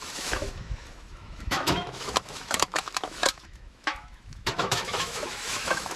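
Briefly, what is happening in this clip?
Plastic garbage bags and loose rubbish rustling and crinkling as a gloved hand rummages through a dumpster, with many scattered sharp clicks and knocks.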